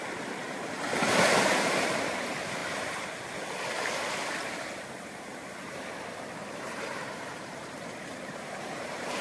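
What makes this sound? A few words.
ocean waves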